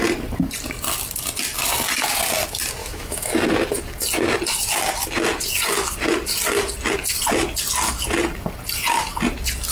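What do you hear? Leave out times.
A person biting and chewing a block of hard ice.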